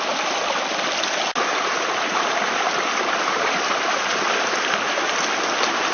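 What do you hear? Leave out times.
Shallow stream rushing steadily over rocks.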